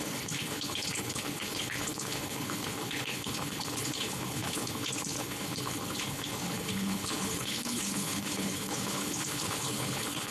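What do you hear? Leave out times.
Besan-battered stuffed chapati pieces deep-frying in hot oil: a steady bubbling sizzle with scattered small pops and crackles.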